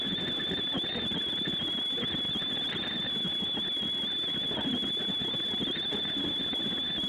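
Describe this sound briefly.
Loud wind noise rushing past a moving Keikyu New 1000 series train, recorded at the front window, with a steady high-pitched whistle held over it.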